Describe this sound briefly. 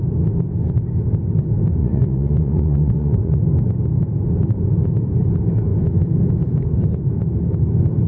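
Steady low drone heard inside the cabin of a Boeing 737-900ER airliner in flight, from its CFM56-7B turbofan engines and the air rushing past the fuselage. The noise is even and unbroken throughout.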